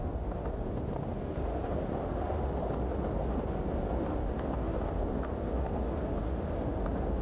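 Wind buffeting the microphone over the road noise of a moving vehicle: a loud, steady, deep rumble.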